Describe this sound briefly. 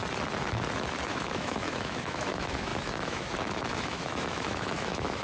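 Steady rain falling.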